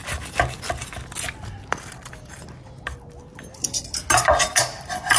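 Knife cutting through crisp roast pork belly crackling on a wooden board: a run of sharp crunches and cracks, scattered at first, then thicker and loudest over the last second and a half, with the light clink of metal tongs and knife.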